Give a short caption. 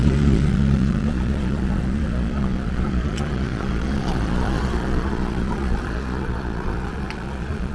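Road traffic going by: cars and motorbikes passing.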